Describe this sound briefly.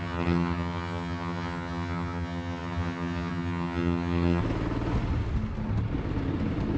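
Go-kart engine running continuously as the kart is driven around the track, heard from the driver's seat over a dense low rumble.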